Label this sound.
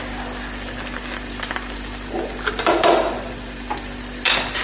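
pot and utensil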